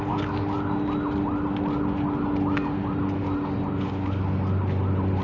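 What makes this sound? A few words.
animal call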